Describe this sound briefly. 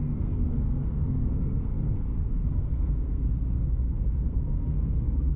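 Cabin noise of a Boeing 737 MAX 8 taxiing: a steady low rumble from the engines and the wheels rolling on the pavement, with a faint steady hum over it.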